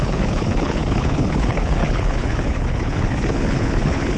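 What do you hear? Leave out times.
Enduro motorcycle engine running as the bike rides along, with heavy wind noise on the microphone.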